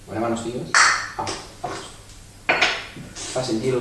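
A spoon clinking against a glass jar, sharply about a second in and again near three seconds, with bits of low talk between.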